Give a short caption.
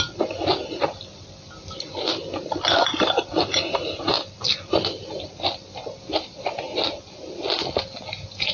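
Close-up chewing and crunching of a mouthful of sesame seeds.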